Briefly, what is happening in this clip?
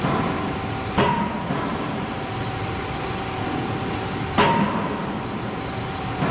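Forging hammer striking metal: five irregularly spaced heavy blows.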